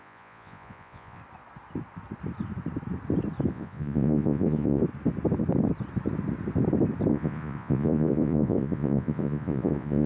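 Low, irregular buffeting and rustling against a phone's microphone. It builds from about a second in and is loudest in the second half.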